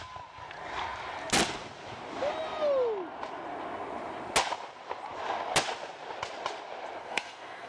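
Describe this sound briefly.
Aerial fireworks going off one after another.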